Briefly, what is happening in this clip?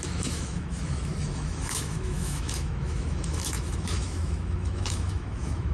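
Clothes hangers clicking against a metal rack rail as garments are pushed along one by one. The sharp clicks come irregularly.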